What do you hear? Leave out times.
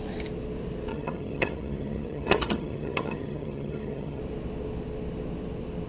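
Click-type torque wrench and socket on the exhaust manifold-to-pipe flange bolts of a Jeep's 3.8L V6, checking them at 30 foot-pounds. The sound is scattered sharp clicks and metal clinks in a few bunches with long gaps between, over a steady faint hum.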